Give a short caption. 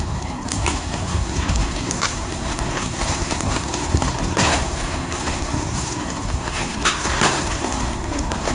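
Rustling handling noise, such as snack packets and wrappers being handled, with about five sharp clicks or knocks scattered through it.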